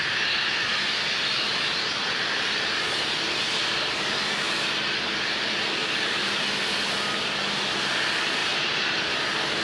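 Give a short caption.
Steady drone of heavy machinery running, with a low hum.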